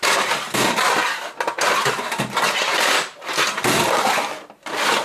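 Drawers of steel Bisley multi-drawer cabinets being slid open and shut one after another, with screwdrivers and other hand tools rattling inside them: a run of sliding, clattering metal strokes about a second apart.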